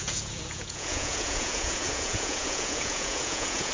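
Flowing river water rushing steadily, growing fuller and louder about half a second in. Two brief rustles of footsteps through grass come near the start.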